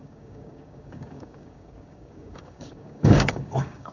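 Car heard from inside the cabin: a steady low running noise with a few faint clicks, then two loud thumps about half a second apart near the end.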